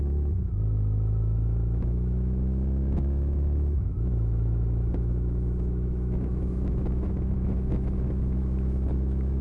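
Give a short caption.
Motorcycle engine on the move, pulling up through the gears.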